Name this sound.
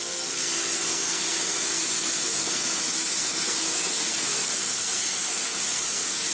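pressure washer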